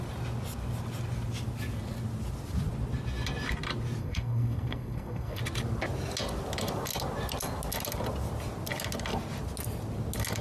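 Scattered sharp clicks and small metallic taps of a scooter's oil drain bolt being threaded in by hand and a ratchet with a 17mm socket being set on it. The clicks come thickest past the middle, over a faint steady low hum.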